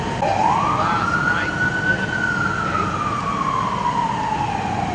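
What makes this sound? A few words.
siren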